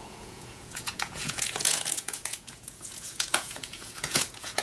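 Plastic shrink-wrap being torn off a new board game box and crumpled, a dense run of crackles starting about a second in.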